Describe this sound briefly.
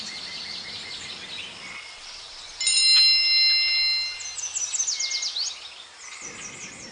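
Small birds chirping over and over in quick, high, falling chirps.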